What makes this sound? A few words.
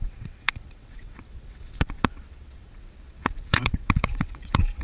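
water splashing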